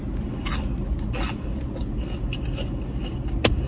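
Biting into and chewing a crunchy potato-crusted Korean corn dog: a run of crisp crunches and crackles, with one sharper crunch near the end.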